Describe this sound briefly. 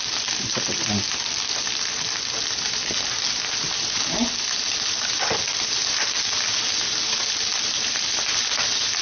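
Ground beef and onions sizzling in butter in a nonstick skillet, with a spoon stirring and scraping now and then.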